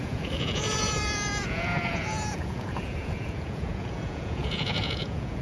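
Newborn Zwartbles lambs bleating, about four short high-pitched calls a second or so apart, over a steady low rush of wind.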